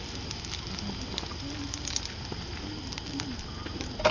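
Butter crackling and sizzling faintly in a frying pan under a slice of bread that is toasting in it. A brief, louder clatter comes just before the end as the bread is lifted and turned in the pan.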